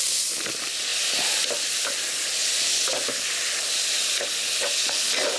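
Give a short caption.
Ground beef sizzling as it browns in a hot cast-iron Dutch oven.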